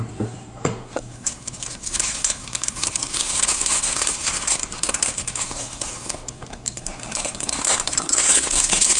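Baking paper crinkling and crackling as gloved hands handle it, with a couple of light knocks near the start.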